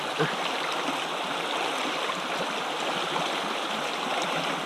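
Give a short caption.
Shallow stream running over rocks, a steady rush of water.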